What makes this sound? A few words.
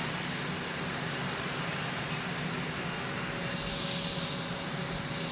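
aircraft engine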